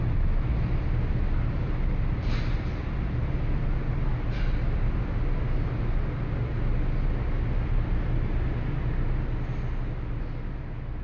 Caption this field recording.
Station hall, Sony PCM D50+ Soundman OKM II